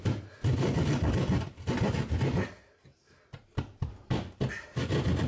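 Small hand saw sawing back and forth through a wall to open a small inspection hole. There are two runs of quick, rasping strokes, each about two seconds long, with a pause of a few scattered ticks between them.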